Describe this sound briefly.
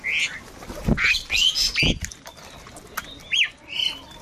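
A flock of house crows calling, with overlapping harsh caws and shorter cries coming one after another.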